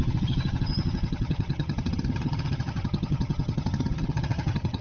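Royal Enfield Classic 350's single-cylinder engine idling through an aftermarket Indori pod silencer, with a steady, even run of exhaust beats and not much bass.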